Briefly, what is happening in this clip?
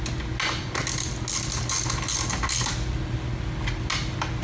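Bolts on a dirt-bike ski mount's fork clamp being tightened with a hand tool.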